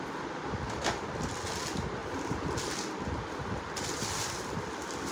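Rustling and crinkling of plastic and paper gift wrapping as presents are handled and unwrapped, with a sharp crinkle a little over half a second in.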